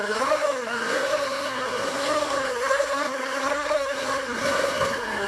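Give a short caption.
Multirotor drone's electric motors and propellers whining.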